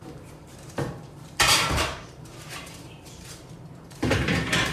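Kitchenware being handled: a small click about a second in, then two short bursts of dishes and pans clattering, one near two seconds and one just after four seconds.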